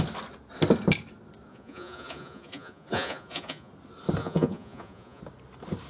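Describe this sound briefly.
Irregular metallic clinks, knocks and rattles as the cast-iron apron of a Boxford lathe and its half-nut parts are handled and set down on a workbench.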